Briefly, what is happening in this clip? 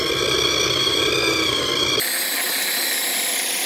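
Steady electric whine of the burning RC car's motor running, made of several even tones.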